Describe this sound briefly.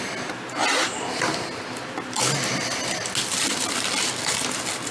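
Clear plastic shrink wrap being torn and crinkled off a cardboard box, a run of crackling with many small clicks.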